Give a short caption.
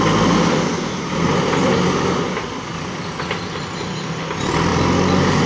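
JCB backhoe loader's diesel engine running under load as the machine drives and works its front loader bucket through soil, the engine note rising and falling several times.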